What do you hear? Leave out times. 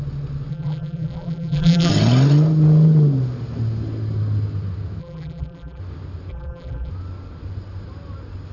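Off-road vehicle engine idling steadily.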